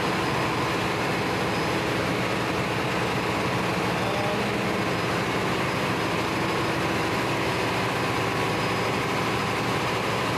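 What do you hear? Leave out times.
Cummins QSM11 inline-six single-turbo diesel generator set running loudly and steadily at constant speed, with an even hum that does not change.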